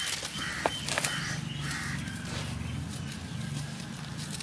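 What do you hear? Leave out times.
Chunks of dry sand-cement crumbled and crushed by hand into loose cement powder.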